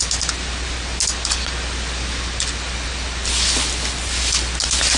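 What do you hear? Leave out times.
Typing on a computer keyboard: faint, irregular key clicks in short runs with pauses between.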